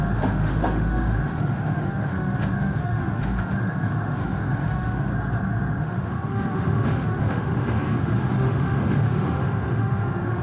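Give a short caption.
A steady mechanical drone with a constant multi-tone hum and low rumble, with many light metallic clicks and clinks of cast lead-alloy battery grids being handled and stacked.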